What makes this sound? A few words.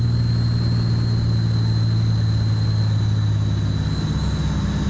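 airplane engine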